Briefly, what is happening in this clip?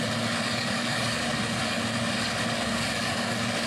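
John Deere 7720 Titan II combine running steadily under load while harvesting soybeans: a loud, even drone of the diesel engine and threshing machinery, mixed with a tractor running alongside pulling a grain cart.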